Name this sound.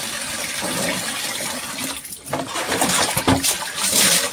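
water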